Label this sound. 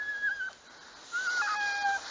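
whistle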